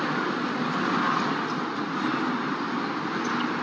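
Steady street traffic noise from a busy city avenue.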